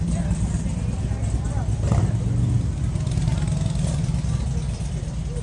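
Steady low rumble of motorcycle engines running, with people talking in the background.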